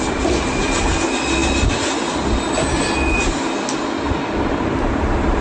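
Hard plastic toys knocking and clacking a few separate times as a baby handles them, over a steady background noise.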